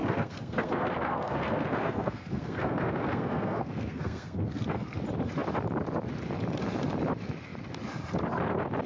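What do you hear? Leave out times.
Wind rushing over an action camera's microphone at riding speed, mixed with knobby mountain-bike tyres rolling over dusty dirt and loose stones and the bike knocking and rattling over bumps. The noise is steady and loud apart from two brief lulls.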